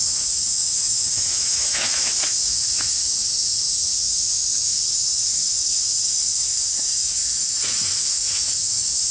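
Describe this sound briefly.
Steady, high-pitched drone of a chorus of insects, unbroken throughout, with a few brief rustles in dry leaves.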